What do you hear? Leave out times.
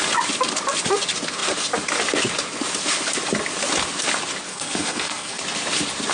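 Newborn Kishu puppies squirming and feeding under their mother on newspaper: the paper crackles and rustles.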